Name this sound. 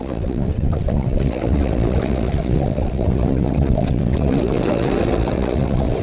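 wind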